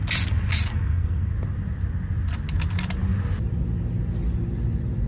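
A few quick rustles and light metallic clicks from handling the removed spark plugs, over a steady low hum.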